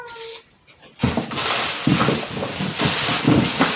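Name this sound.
plastic wrap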